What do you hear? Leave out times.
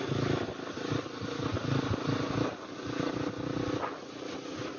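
Dirt bike engine running while the bike is ridden along a rough dirt trail.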